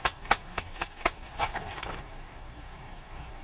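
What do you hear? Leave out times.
Tarot deck being shuffled by hand.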